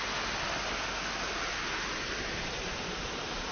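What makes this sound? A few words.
rushing noise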